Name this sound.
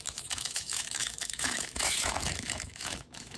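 card pack wrapper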